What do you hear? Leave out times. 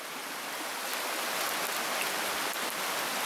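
Water rushing over rocks in a shallow stream.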